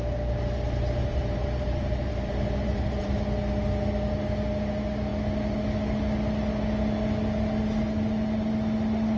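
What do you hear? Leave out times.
Scania K310UA articulated bus under way, heard from inside the passenger cabin.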